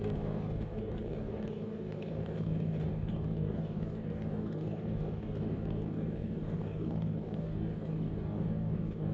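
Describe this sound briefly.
Sea-Doo Fish Pro jet ski engine running steadily at low trolling speed.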